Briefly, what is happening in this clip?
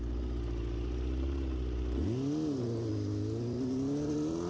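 Kawasaki 400cc four-cylinder motorcycle engine in a quad, run under throttle as it is ridden.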